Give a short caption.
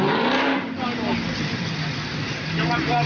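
Busy street-food stall sounds: a metal spatula scraping and stirring food sizzling in a steel wok.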